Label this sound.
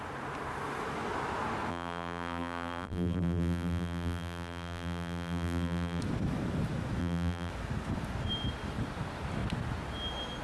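wind noise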